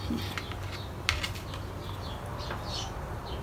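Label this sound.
bird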